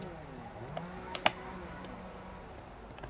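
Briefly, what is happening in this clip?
A black plastic plant pot clacks sharply a few times as a dog bites at it and pushes its head into it.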